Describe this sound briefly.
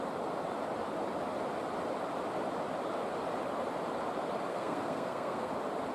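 Steady rushing of river water flowing fast over rapids around the bridge piers.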